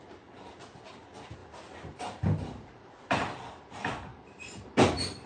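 About four sudden knocks and clatters a second or so apart, the loudest near the end, with a couple of short high squeaks among them.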